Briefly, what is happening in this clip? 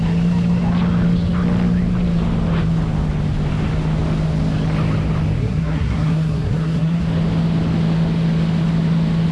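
Jet ski engine running at a steady, even pitch, with wind and water noise rushing over it.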